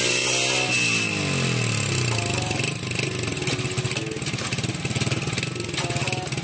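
Honda TMX 125 Alpha's single-cylinder four-stroke engine running at raised revs that fall away about half a second in, then settling into a steady, evenly pulsing idle.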